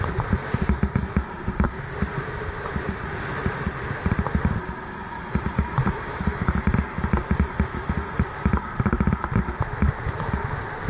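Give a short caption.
Raleigh Mustang Elite bicycle ridden over a bumpy road surface: constant irregular rattling and knocking over a steady rolling noise.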